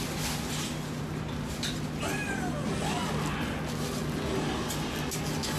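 A cat meowing, with a curved, falling call about two seconds in, while a large shopping bag rustles as it is handled; a low steady hum runs underneath.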